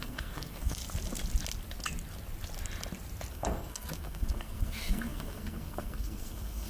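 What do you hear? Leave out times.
Cats lapping milk from a metal bowl: a steady run of quiet, wet tongue clicks and smacks.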